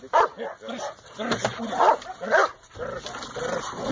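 German Shepherd barking at a decoy hidden behind a blind during protection training. It gives three loud barks, about a third of a second, two, and two and a half seconds in, with quieter barks between.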